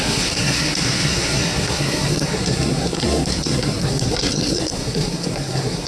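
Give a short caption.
Wind buffeting and road rumble on a bike-mounted camera's microphone while riding, with scattered light clicks throughout.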